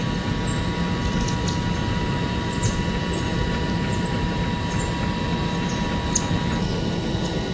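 Scattered short, very high chip notes from small songbirds, about a dozen of them, the sharpest about six seconds in, over a faint steady hum.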